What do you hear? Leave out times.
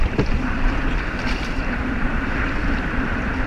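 Rough, wind-driven bay chop sloshing against a kayak hull, with wind on the microphone.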